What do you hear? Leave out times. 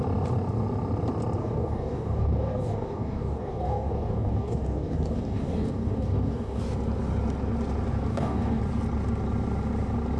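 A 2007 MCI D4500CL coach's Caterpillar C13 ACERT inline-six diesel, heard from on board as the bus is under way.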